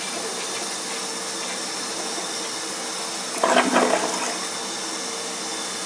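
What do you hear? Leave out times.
1996 Crane Plumbing Hymont toilet flushing.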